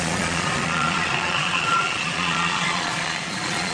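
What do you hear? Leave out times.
Steady background noise of a busy street-food stall: a low hum under an even hiss, with faint voices in the background.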